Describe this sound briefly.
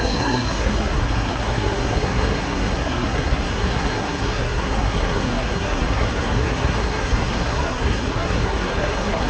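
Steady rumble of city traffic with a deep low hum and no distinct events.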